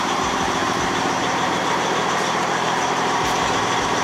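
Semi truck's diesel engine idling steadily, with a steady hiss-like noise over it.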